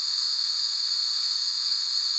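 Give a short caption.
Steady white-noise hiss, unchanging throughout, high-pitched and bright with little low end.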